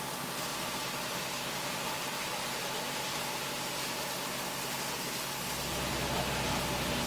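Fire engine's engine running steadily under a constant rushing hiss of the hose jet and the burning straw bales. The low engine rumble grows louder about five and a half seconds in.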